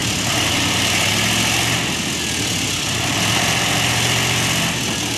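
Diesel engine of a container truck running steadily at low speed close by, with a continuous hiss and splash of flood water churned up around its wheels.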